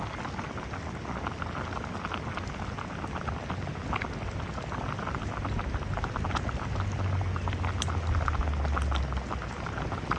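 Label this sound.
boiling pot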